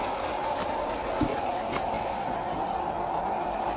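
1/10-scale RC Land Cruiser crawler's electric motor and gearbox whining steadily as it drives through shallow muddy water, with water splashing around the tyres.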